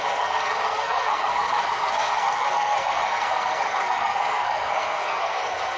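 HO-scale model diesel switcher running on the layout: a steady, even hum strongest in the middle range, with no distinct knocks or breaks.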